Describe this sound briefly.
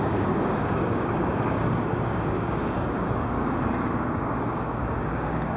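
Steady outdoor roar of airport and road noise, with no single engine standing out.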